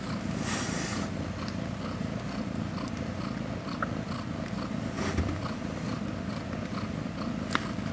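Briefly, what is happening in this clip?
Mother cat purring steadily while nursing her newborn kittens, a faint low rumble.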